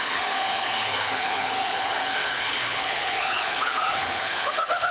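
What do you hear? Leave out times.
Toro corded electric leaf blower running steadily at full speed as the lift fan of a homemade inflatable hovercraft: a loud, even rush of air with a steady motor whine.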